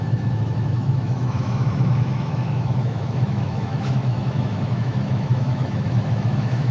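A steady low mechanical hum, like machinery running.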